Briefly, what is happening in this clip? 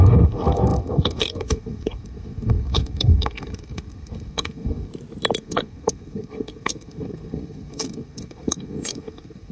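Wet mouth sounds from a mouth held wide open around a gummy candy: scattered sharp saliva clicks and tongue smacks.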